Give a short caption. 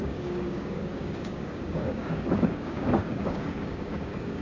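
JNR 189 series electric train running, heard from inside the passenger cabin: a steady rumble with the wheels clacking irregularly over rail joints.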